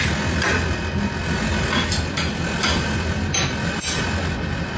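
A metal serving spoon clicking and clinking against a baking tray and a plate as baked stuffed pepper halves are lifted off: about five light, spread-out clinks, the sharpest about four seconds in.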